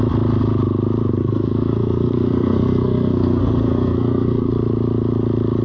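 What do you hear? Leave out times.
ATV engine running at a steady, even speed.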